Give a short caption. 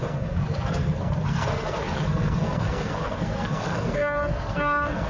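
Wind buffeting the microphone over a continuous low rumble and water noise.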